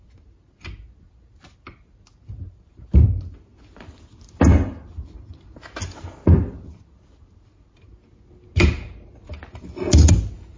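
Steel parts of a Ford 6F55 front differential knocking together as the shaft pin is worked through the case and spider gears: about five heavy thunks a second or two apart, with lighter taps between them.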